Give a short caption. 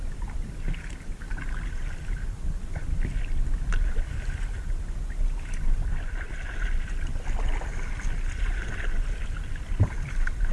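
Kayak paddle strokes on calm water.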